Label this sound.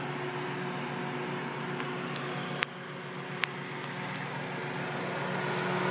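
car engine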